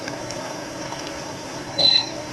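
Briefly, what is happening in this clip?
Chicken wings shallow-frying in hot oil in a pan: a steady sizzle with scattered pops over the hum of an induction cooktop.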